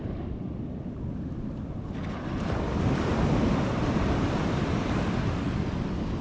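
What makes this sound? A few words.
ocean waves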